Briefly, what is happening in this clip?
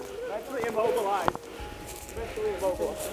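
Indistinct voices with no clear words, and a few sharp clicks of footsteps on the forest floor.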